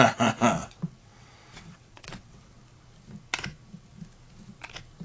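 Glossy trading cards clicking against each other as they are slid one by one through a hand-held stack: a quick run of clicks at the start, then a few single clicks a second or so apart.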